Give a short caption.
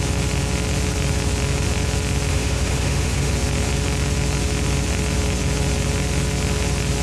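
Steady hiss with an electrical mains hum and its overtones, the noise of a silent film transfer.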